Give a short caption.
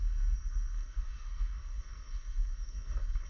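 Water sounds and paddle strokes from a stand-up paddleboard moving across calm sea, under a steady low rumble of wind on the microphone, with a few small clicks and splashes.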